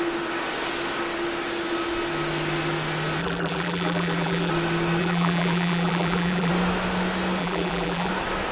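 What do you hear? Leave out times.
Twin jet engines of a Japan Airlines Boeing 767-300 rolling along the runway.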